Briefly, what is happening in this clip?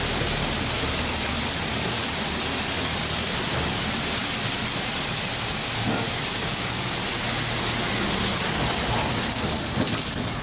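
Mark VII ChoiceWash XT rollover car wash running over a car: a steady, loud rush of water spray and brushes.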